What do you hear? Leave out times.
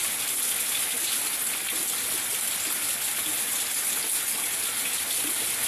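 Steady rain falling, an even hiss of water that does not let up.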